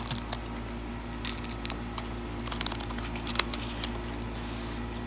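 Cardboard booster box display lid being handled and folded: scattered light rustles and taps, over a steady low hum.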